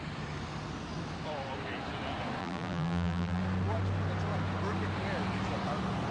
Traffic AMB-T001 - hamilton ontario
traffic ambience made in hamilton ontario in january 2023